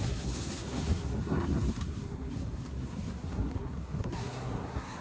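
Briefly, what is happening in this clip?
Wind buffeting the microphone: a low rumble that rises and falls in gusts.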